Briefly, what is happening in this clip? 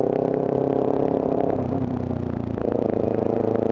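Sport motorcycle engine under way.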